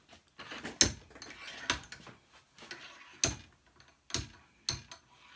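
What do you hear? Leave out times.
Irregular metal clicks and knocks of a blind bearing puller and slide hammer being worked on a stuck water pump bearing.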